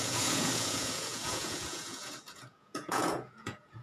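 Sewing machine running, stitching a seam through cotton fabric; it slows and stops about two and a half seconds in, then gives a few short, louder bursts near the end.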